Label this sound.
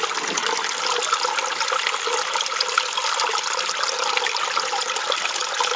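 stream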